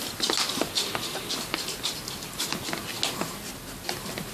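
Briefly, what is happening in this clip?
Griffon Bruxellois puppies nursing: irregular soft clicks and smacks of suckling.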